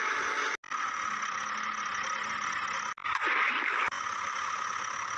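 A steady, engine-like mechanical drone with a hissing edge, cutting out abruptly about half a second in and again past the middle before resuming.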